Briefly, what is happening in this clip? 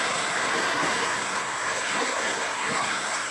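Water splashing and sloshing as two elephants wrestle and roll in a muddy stream, over the stream's steady flow.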